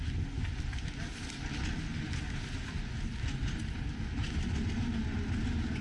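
Engine of a small wooden fishing boat running, a continuous low, uneven rumble, as the boat manoeuvres in to a concrete jetty.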